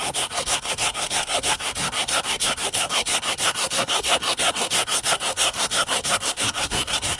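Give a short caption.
Folding hand saw cutting through a wooden pole, with quick, steady back-and-forth strokes.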